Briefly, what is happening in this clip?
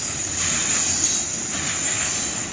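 Freight train of covered hoppers and tank cars rolling past.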